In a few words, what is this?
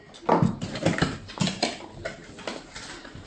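plastic wrap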